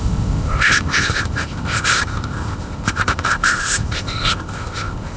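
Dry fallen leaves and brush crunching and rustling underfoot in a slow, irregular string of short scratchy crackles with pauses between them.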